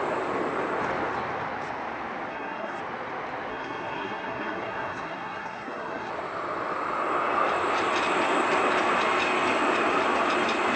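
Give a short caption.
Prague trams running past on street track: a steady rumble of wheels on rail.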